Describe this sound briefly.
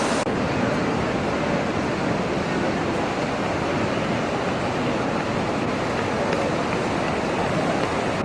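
Steady, even rush of water splashing from the Pusteblume (dandelion) fountains.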